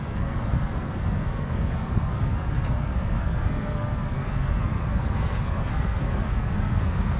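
Steady low rumble of outdoor background noise, with a brief faint high-pitched sound near the end.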